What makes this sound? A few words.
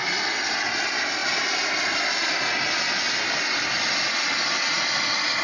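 model jet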